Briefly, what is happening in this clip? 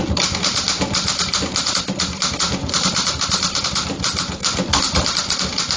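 Rapid, continuous keystrokes on a 1929 Continental Standard manual typewriter, with typebars striking the platen, broken by a few short pauses.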